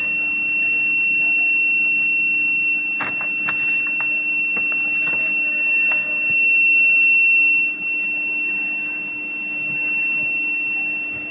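Alarm buzzer of a handheld alcohol breath analyser sounding one steady, high-pitched tone. The alarm is set to go off above a 20% reading and is triggered by the alcohol vapour of hand sanitizer.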